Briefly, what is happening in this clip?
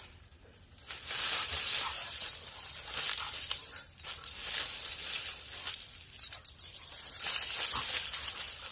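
Husky-type dogs playing in a pile of cut palm leaves: the leaves rustle in uneven bursts as the dogs push and dig through them, with now and then a dog vocalising.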